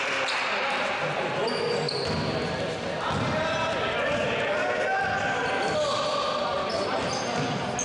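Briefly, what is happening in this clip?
Basketball bouncing on a wooden gym floor amid players' shouts and talk, echoing in a large hall.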